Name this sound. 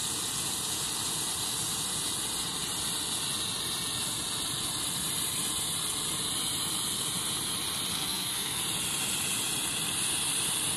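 hand flare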